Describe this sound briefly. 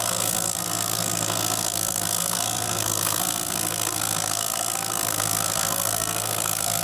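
Farmall H tractor's four-cylinder engine running steadily under load, pulling a plow through sod.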